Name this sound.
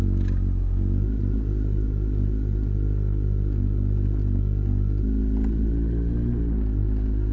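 motorcycle engine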